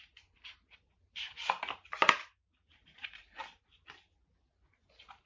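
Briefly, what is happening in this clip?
Apple MagSafe charger's cardboard and paper packaging being opened and handled.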